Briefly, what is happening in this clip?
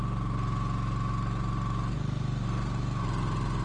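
Small gas engine of a log loader's hydraulic power pack running steadily while the crane swings and lifts logs, with a high hydraulic whine coming and going as the controls are worked.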